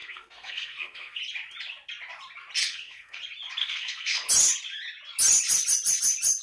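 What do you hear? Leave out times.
Pet parakeets calling.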